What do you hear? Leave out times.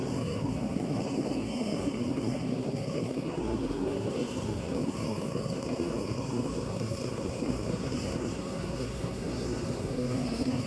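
Bell 429 helicopter's turbine engines spooling up at start-up: a steady loud turbine rush.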